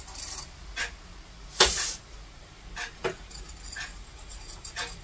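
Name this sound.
pencil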